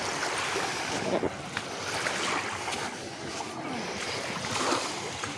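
Small waves of a calm sea washing onto a sandy beach, a steady wash that swells twice, with wind on the microphone.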